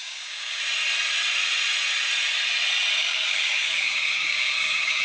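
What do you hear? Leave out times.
Compressed air hissing through a STIS central tire inflation system while the tire pressure is being adjusted.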